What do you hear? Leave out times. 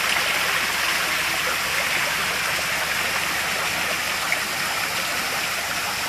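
Small rock-garden waterfall, water falling in thin streams over stacked rocks and splashing steadily.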